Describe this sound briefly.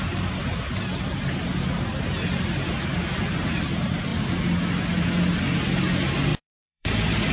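Steady outdoor background noise with a low hum and a few faint high chirps.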